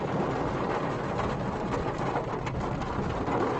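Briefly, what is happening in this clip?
Heavy rain beating on a car's roof and windscreen, heard from inside the car: a loud, steady rush of rain.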